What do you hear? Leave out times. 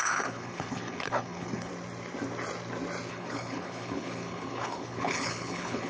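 A wooden spoon stirring berbere spice into cooked-down onions in a metal pot, knocking and scraping against the pot.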